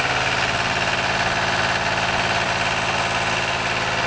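Small engine of a fire truck's skid-mounted water pump unit running steadily with a rapid, even beat.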